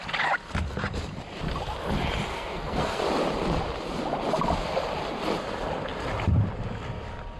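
Sea waves washing and wind on the microphone, with scattered small knocks and one louder thump about six seconds in.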